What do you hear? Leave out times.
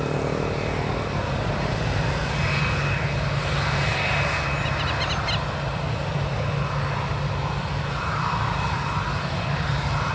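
Boeing 737-700's CFM56 jet engines running steadily as the airliner taxis along the runway.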